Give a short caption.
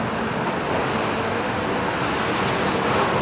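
Heavy demolition excavators working over rubble: a steady din of diesel engines and hydraulics mixed with metal scraping and clanking of rebar and concrete debris.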